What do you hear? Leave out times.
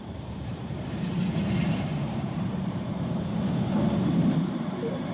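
Bombardier M5000 light-rail tram pulling away along the track.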